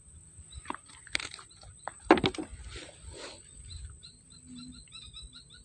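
Handling knocks and rustles on the straw-covered bank, the loudest about two seconds in, followed by a bird chirping in a quick series of short high notes. A thin steady high whine runs underneath.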